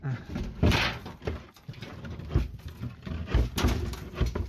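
Irregular knocks, clatters and scraping of soffit and fascia material being handled and pulled at, with the loudest knock about half a second in.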